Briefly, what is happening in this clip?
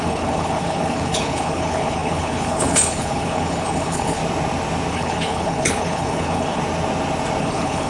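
Forks clinking and scraping on plates during a meal, a few short sharp clinks scattered through, over a steady mechanical hum.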